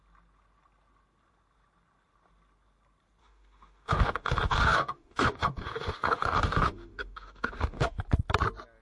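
Hands handling an action camera right at its microphone: loud rubbing, scraping and knocks on the camera body, starting about halfway through and lasting about five seconds.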